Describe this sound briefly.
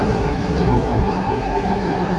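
Electric passenger train passing close below: a steady rumble of wheels on rails, with a whine that slowly falls in pitch.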